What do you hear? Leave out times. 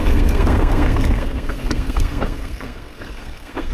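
Mountain bike riding down a rough singletrack: tyres rumbling over the dirt and the bike rattling, with many sharp knocks as it hits bumps.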